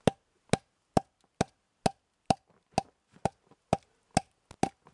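A small axe chopping into a log in quick, evenly spaced strikes, about two a second.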